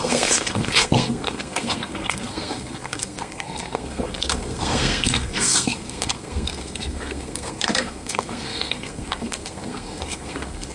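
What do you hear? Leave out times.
Mouth sounds of a man eating a grilled chicken burger: crunchy bites through bun and lettuce, with wet chewing and sharp lip-smacking clicks in between. A handful of louder, crunchier bites stand out above the steady chewing.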